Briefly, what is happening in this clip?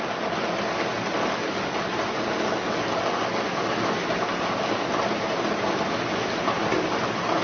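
Heavy rain falling steadily, an even hiss.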